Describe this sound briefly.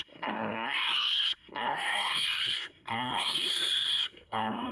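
A pig squealing over and over.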